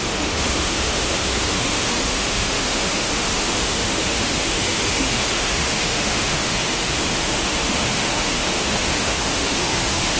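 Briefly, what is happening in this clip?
Muddy floodwater rushing past: a loud, steady, even rushing noise with no breaks.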